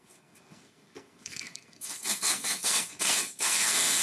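Aerosol can of CA glue activator spraying over magnets glued into a wooden block: a run of short hissing spritzes from about halfway through, then a longer steady hiss near the end.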